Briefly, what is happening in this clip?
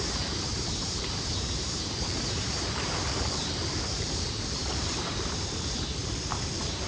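River waterfall: water rushing and splashing over the falls in a steady, unbroken wash of sound.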